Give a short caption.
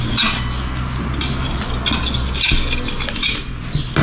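Pizza cutter wheel run around the rim of a metal pizza pan to trim dough, giving irregular sharp clicks and clinks of metal on metal over a rustle of baking paper.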